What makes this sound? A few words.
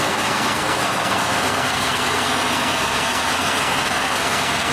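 motorcycle engine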